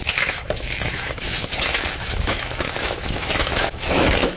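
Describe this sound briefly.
Hands squeezing and crushing dyed gym chalk blocks packed in cornstarch: continuous crunching and crumbling with crackle, and the squeak of compressed cornstarch.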